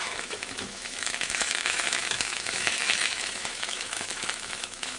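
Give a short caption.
Egg frying in a pan, a steady sizzle dense with fine crackles.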